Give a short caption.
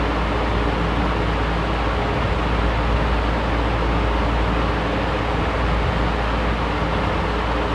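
Box fan running on its low setting: a steady, unchanging rush of air over a deep low rumble, with a faint steady hum.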